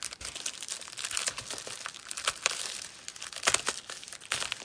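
Plastic bubble-wrap bag crinkling and crackling as hands handle it and pull it open, a dense run of small crackles.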